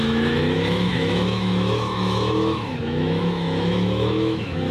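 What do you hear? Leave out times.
1957 Chevrolet Bel Air doing a burnout.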